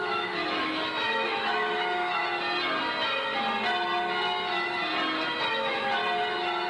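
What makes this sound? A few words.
church bells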